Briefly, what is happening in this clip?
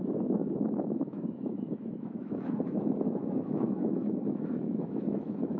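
Wind buffeting the camera microphone outdoors, a loud, steady rumbling noise with a few faint clicks through it.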